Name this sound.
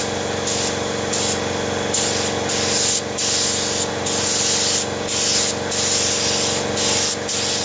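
spray gun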